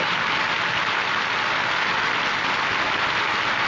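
Steady, faint hiss of an old optical film soundtrack, even and unchanging.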